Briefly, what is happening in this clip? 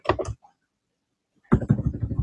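Typing on a computer keyboard.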